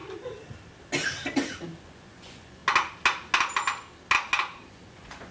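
Hard plastic clacks and knocks from a toddler's ride-on toy car as it is pushed and bumped, coming in several short bursts of quick, sharp clicks.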